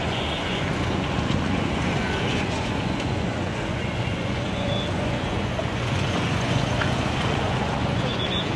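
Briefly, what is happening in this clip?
Heavy street traffic close by, with a truck and a bus passing within a few metres: engine and road noise.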